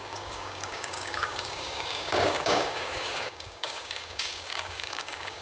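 Soft movement sounds in a quiet room: barefoot steps on a tile floor and light handling noises, with two louder knocks close together about two and a half seconds in.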